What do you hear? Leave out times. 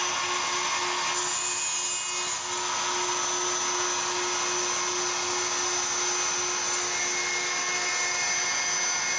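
CNC router running steadily, its spindle giving a high whine over the rushing of dust-collection suction through the brush dust shoe, as the bit mills away the waste wood from a male inlay piece.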